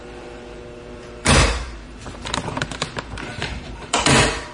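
Electromechanical contactor and relays on an HVAC training board clacking as the thermostat setting is changed: the steady electrical hum stops with a loud clack about one and a half seconds in, a run of light clicks follows, and a second loud clack near the end brings a hum back.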